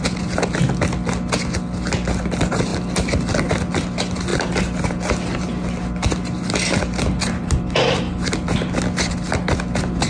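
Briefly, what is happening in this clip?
A tarot deck shuffled overhand from hand to hand.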